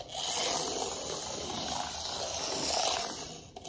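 Shell Motorsport Nissan Formula E toy RC car driving across a wooden floor, its small electric motor and gears whirring steadily, loudest as it passes close at the start and again about three seconds in.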